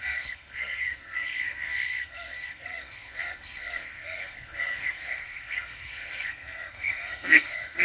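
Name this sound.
gulls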